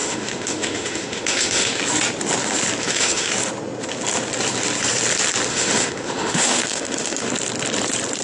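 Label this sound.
plastic bag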